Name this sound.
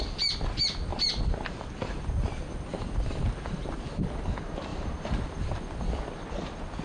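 bird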